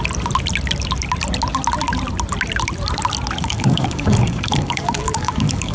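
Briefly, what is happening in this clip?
Shallow water flowing and splashing over stones: a steady trickling with constant small irregular splashes and occasional low gurgles.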